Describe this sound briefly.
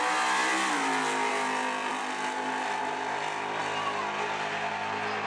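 Drag-racing Chevrolet Camaro launching hard in a wheelie and accelerating down the strip at full throttle.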